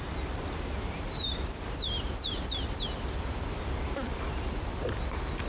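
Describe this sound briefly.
Steady high drone of insects, with a short low chirp repeating under it and two quick runs of descending bird chirps.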